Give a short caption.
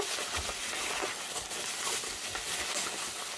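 Bubble wrap crinkling and rustling as hands unwrap it from a boxed model train coach, in quiet irregular crackles.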